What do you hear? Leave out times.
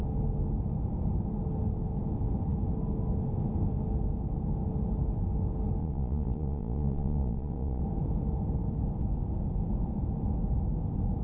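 Jet airliner cabin noise in flight: a steady, loud low rumble of engines and airflow heard through the fuselage, with a faint steady hum above it.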